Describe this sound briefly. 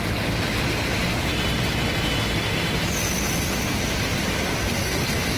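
Steady hiss of heavy rain and traffic on a waterlogged street.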